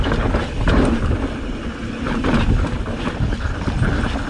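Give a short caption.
Wind buffeting an action camera's microphone as a mountain bike descends fast, with the tyres crunching over dirt and rock and the bike rattling over bumps.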